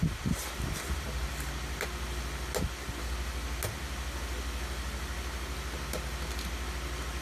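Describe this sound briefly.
Steady low hum of a running fan or air conditioner.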